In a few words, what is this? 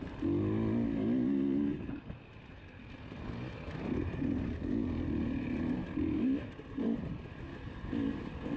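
dirt bike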